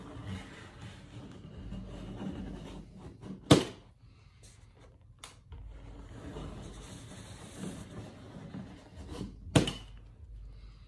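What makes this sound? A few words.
utility knife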